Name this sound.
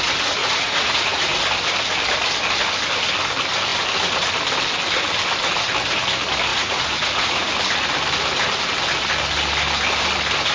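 cocktail shaker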